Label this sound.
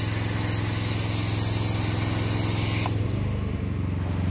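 foam cannon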